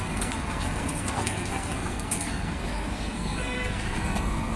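Steady outdoor background noise with a low rumble, and a faint held pitched tone for about a second near the end.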